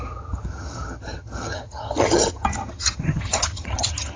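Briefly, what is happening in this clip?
Close-up eating sounds of a person having spicy soup from a spoon: slurps and heavy breaths.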